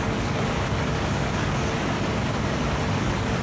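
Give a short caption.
Steady industrial machinery noise of a sinter plant floor.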